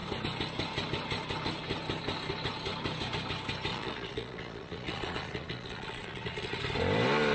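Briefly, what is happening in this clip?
A vintage AMF Ski Daddler snowmobile's single-cylinder two-stroke engine.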